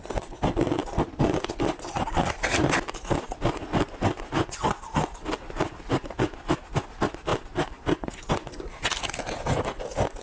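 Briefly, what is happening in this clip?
Close-miked crunching of crushed ice mixed with red dragon fruit as it is bitten and chewed, a fast, steady run of crunches, with a metal spoon now and then scraping the plastic pot.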